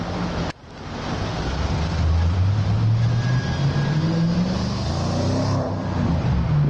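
Car engines in street traffic, one climbing steadily in pitch as it accelerates past, over a steady rush of traffic noise. A brief drop-out about half a second in.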